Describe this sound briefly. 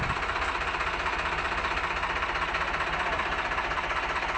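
Farmtrac 60 tractor's diesel engine running steadily, loud and close.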